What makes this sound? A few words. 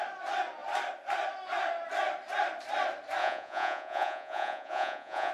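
crowd chant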